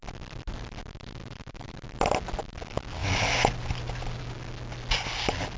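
Handling noise on the camera: a sharp double knock about two and a half seconds in, then a short rustle ending in a click about a second later, and another rustle and click near the end, over a faint steady hum.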